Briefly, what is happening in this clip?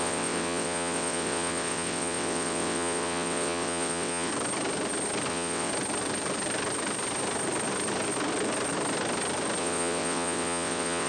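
Coastguard search-and-rescue helicopter hovering close overhead: steady, loud rotor and engine noise that does not rise or fall, with a steady high whine running over it.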